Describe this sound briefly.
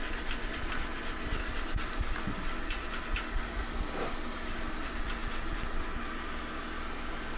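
Small stiff-bristled brush scrubbing flux residue off a circuit board, a scratchy rustle in two bouts.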